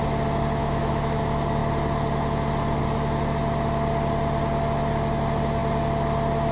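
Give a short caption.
Diesel engine of a truck-mounted concrete pump running steadily, with a constant whine over the engine's hum.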